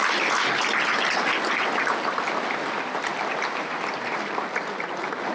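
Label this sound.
crowd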